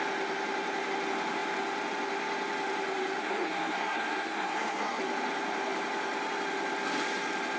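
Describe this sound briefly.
Honda ST1100's V4 engine idling steadily while the motorcycle stands still.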